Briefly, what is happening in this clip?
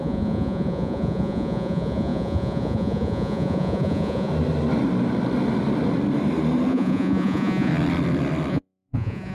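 Motocross dirt bike engines.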